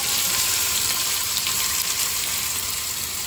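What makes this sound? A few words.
frying pan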